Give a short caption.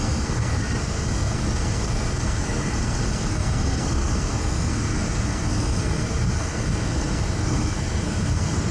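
Steady rush of airflow around an ultralight sailplane's cockpit in gliding flight, with a heavy low rumble of wind on the microphone.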